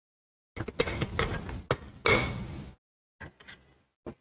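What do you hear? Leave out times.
Palette knife mixing oil paint on a palette.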